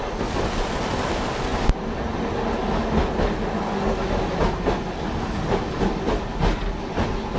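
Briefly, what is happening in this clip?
Hankai Tramway Mo 351-series tram running along the track, its nose-suspended traction motors and gears humming over the wheel and rail noise.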